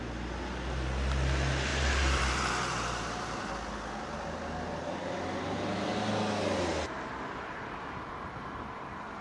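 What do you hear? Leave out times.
A vehicle passing close by.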